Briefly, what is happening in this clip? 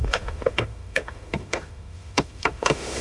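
Hands working wiring and plastic trim under a pickup's dashboard.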